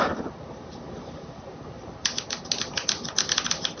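Fingertip and nail tapping and rubbing in a plastic eyeshadow compact to pick up silver shadow: a quick run of faint, light clicks starting about two seconds in and lasting about two seconds.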